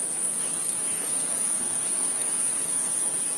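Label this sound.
insects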